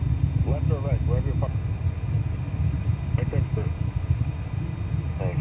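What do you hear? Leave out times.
Steady low rumble in the cockpit of a Cessna Citation 560 business jet rolling out on the runway after landing, the jet engines and wheels on the runway heard together.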